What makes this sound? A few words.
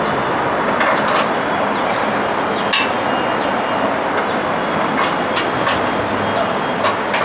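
hand tools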